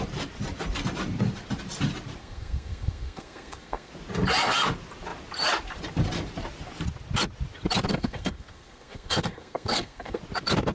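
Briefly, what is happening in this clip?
Knocks, thunks and rubbing from a plywood sheet being handled against the steel wall of a shipping container, with many scattered sharp clicks.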